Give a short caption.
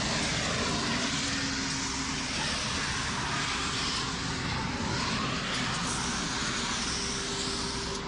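Aerosol spray paint can hissing almost continuously while paint is sprayed onto a wall. The hiss rises and falls in tone as the can sweeps back and forth, with a couple of brief breaks where the nozzle is let go.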